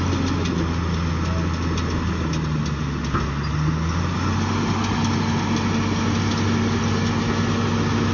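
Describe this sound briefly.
Diesel engine of heavy earthmoving equipment running steadily.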